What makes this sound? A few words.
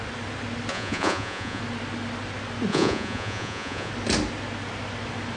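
valve body handling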